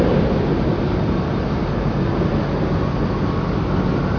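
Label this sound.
road traffic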